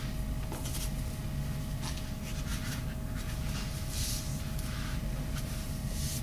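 Foam pre-wrap being pulled off its roll and wound around an ankle over heel-and-lace pads: a few soft rustling swishes, the clearest about a second in, about four seconds in and near the end, over a steady low hum.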